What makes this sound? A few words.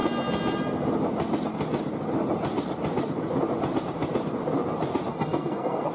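train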